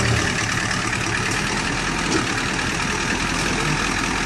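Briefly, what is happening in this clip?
Engine of a Ford Econoline ambulance running steadily as the van is manoeuvred back and forth to park.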